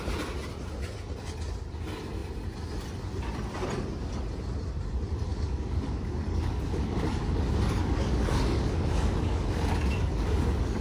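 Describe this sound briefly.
Union Pacific freight train rolling past.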